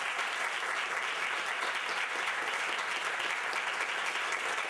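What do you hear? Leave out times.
Audience applauding at the close of a performance.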